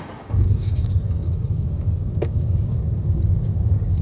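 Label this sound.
car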